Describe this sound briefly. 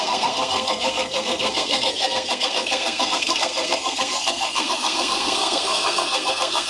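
HMT tractor's diesel engine running hard with a fast, even pulsing beat, driving the pump for the borewell trial.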